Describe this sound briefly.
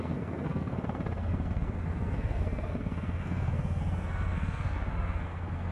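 NH90 naval helicopter's main rotor and twin turbine engines running close by as it hovers low.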